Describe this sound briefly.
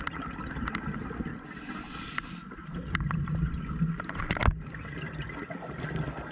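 A scuba diver breathing through a regulator underwater.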